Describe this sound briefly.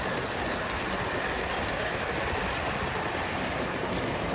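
Hornby OO gauge class 92 model electric locomotive and coaches running along model railway track.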